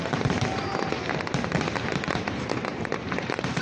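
Fireworks display: aerial shells bursting in quick, uneven succession, a dense run of bangs and crackling with no pause.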